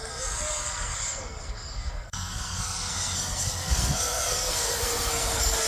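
E-flite F-35 radio-controlled jet's brushless electric ducted fan whining in flight. The pitch rises briefly under throttle about half a second in and drops back, then after an abrupt cut it sinks slowly as the jet passes. Low wind rumble on the microphone underneath.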